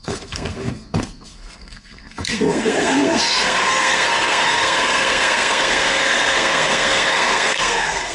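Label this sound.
heat gun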